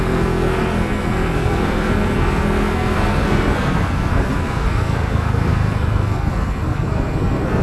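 A motor scooter being ridden: its engine runs steadily under heavy wind noise on the microphone. A steady hum in the first half gives way to mostly wind rumble.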